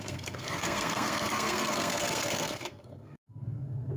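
Sewing machine stitching at speed, a rapid, even run of needle strokes that stops about three-quarters of the way through, leaving only a low hum.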